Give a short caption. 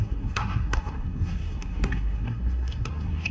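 Pickleball play: sharp pops of paddles striking the plastic ball and the ball bouncing on the hard court, coming irregularly, about a dozen in all, over a steady low rumble.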